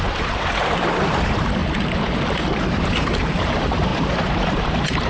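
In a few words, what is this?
wind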